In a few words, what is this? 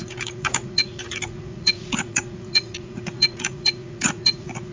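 computer keyboard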